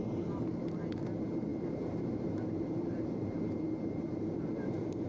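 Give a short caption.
Airplane engine drone heard from inside the cabin, loud and steady, with a constant hum running under it.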